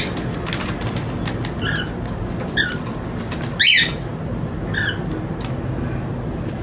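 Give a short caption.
Female cockatiels calling.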